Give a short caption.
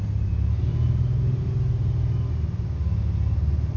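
MCI Classic transit bus's diesel engine and drivetrain heard from inside the passenger cabin: a steady low drone while cruising.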